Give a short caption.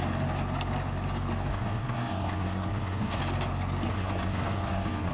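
Sonalika DI 32 RX tractor's diesel engine running steadily at a constant pace while it drives a rotavator tilling the soil, a continuous low drone with a busy clatter above it.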